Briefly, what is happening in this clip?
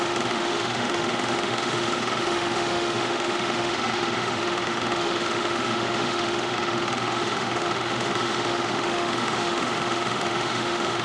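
Film projector running: a steady mechanical whir and clatter with a constant hum and a higher whine, unchanging throughout.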